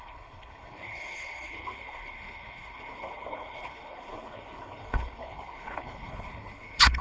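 Underwater scooter (diver propulsion vehicle) heard underwater as a faint steady whine, with the bubbling of a diver's exhaled air. A sharp knock comes about five seconds in, and a brief loud rush near the end.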